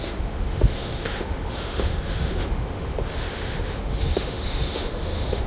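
A person breathing close to the microphone in short hissy puffs about once a second, over a low rumble of handling noise, with a single knock about half a second in.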